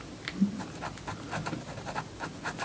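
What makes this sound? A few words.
pen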